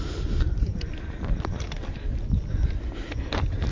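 Wind rumbling on the microphone, with a few faint clicks.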